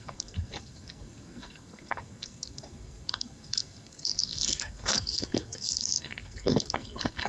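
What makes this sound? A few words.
chewing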